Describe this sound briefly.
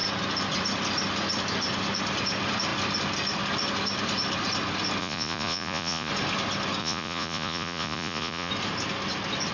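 Case Maxxum 140 diesel tractor running with a Feraboli Extreme round baler in tow, with a fast, regular clicking that fades as the rig drives off.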